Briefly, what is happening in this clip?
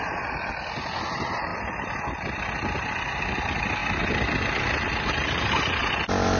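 IFA W50 4x4 truck's four-cylinder diesel engine running as the truck drives through snow, growing louder as it approaches.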